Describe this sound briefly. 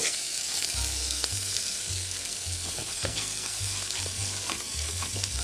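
Diced carrot, potato and spinach sizzling as they sauté in a hot frying pan, stirred with metal tongs that click against the pan.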